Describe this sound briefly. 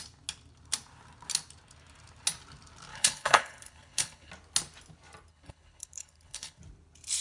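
Beyblade spinning tops clashing and skittering in a plastic stadium: a run of sharp clicks and knocks.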